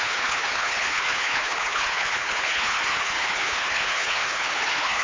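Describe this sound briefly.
Audience applauding.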